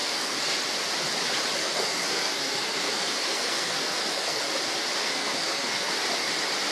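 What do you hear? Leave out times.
Rain-swollen stream rushing steadily, a constant hiss of running floodwater.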